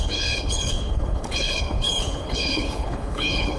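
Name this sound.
hand saw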